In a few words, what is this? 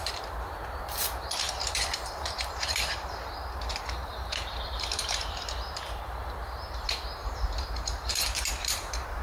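clicks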